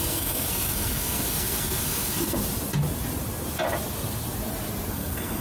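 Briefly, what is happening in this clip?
Marinated pork loin slices sizzling on a Weber Pulse electric grill.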